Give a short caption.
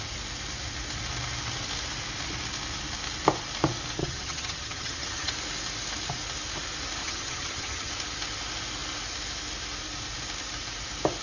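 Sliced onion frying in a pan over a gas flame: a steady sizzle with a few sharp pops.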